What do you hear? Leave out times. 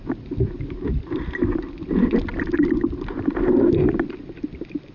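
Rubber-band speargun fired underwater.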